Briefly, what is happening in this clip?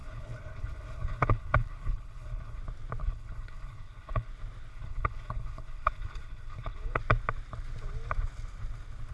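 Wind rumbling on a helmet-mounted camera's microphone while riding a mountain bike along a dirt track. Scattered clicks and knocks come through it as the bike and camera jolt over the rough ground.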